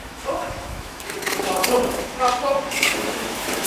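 Voices talking indistinctly, with a few sharp clicks among them.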